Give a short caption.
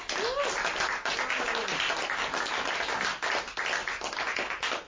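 Small audience applauding with a whoop.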